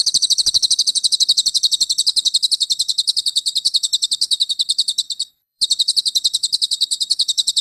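Cililin songbird singing a rapid, even trill of very high, sharp notes, roughly ten a second. The trill runs for over five seconds, breaks off briefly, then resumes for about four more seconds.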